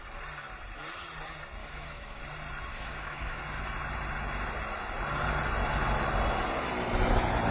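Arctic Cat snowmobile engine running as the sled drives toward the listener, growing steadily louder from faint to close.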